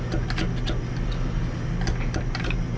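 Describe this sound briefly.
Scraper picking and scraping old intake manifold gasket off the cylinder head of a Crusader 270 marine engine: a busy run of short sharp ticks and scratches of metal on the head.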